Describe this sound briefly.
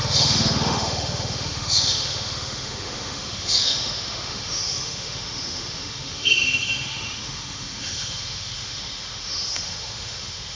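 Bird calls outdoors.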